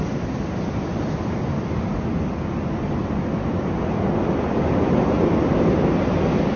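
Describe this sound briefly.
Ocean surf.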